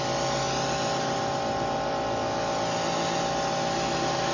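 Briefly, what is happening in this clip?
Electric pressure washer running with its water jet spraying: a steady motor whine over a hiss.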